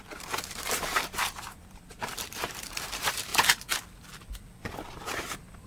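A cardboard box being opened and clear plastic bags of model-kit parts being handled and laid down: a string of irregular soft crinkles, rustles and light clicks.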